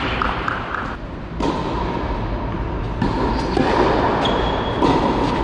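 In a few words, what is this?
tennis ball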